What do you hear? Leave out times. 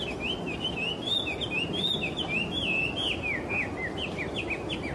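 Wambi songbird singing a long, lively run of rapid chirping and trilled phrases, high-pitched, with short breaks between phrases, over a faint steady background hiss.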